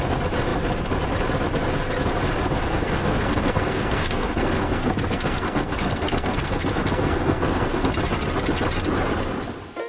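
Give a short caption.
Chevy pickup with a Fisher plow blade driving and pushing heavy wet snow, heard from a camera mounted at the blade.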